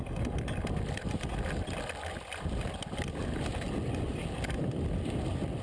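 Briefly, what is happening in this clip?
Mountain bike riding fast over a dirt trail, heard from a camera on its handlebars: a loud, steady rumble of knobby tyres on dirt and gravel, the bike's rattle and wind on the microphone.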